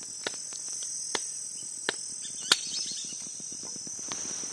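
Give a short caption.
Steady, high-pitched chorus of insects in the marsh.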